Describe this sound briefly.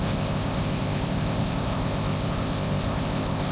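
Antique circular sawmill running: the large circular blade sawing a pine log over the steady drone of the mill's power unit.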